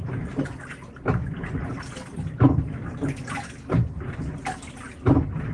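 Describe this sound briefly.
Panasonic top-loading washing machine agitating a load of laundry in water.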